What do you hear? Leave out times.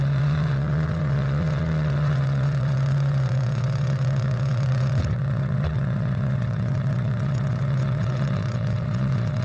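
An engine running loud and steady at high speed.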